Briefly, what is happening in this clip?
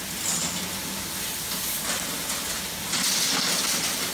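Primalaser 1500 W CNC fiber laser cutting machine running.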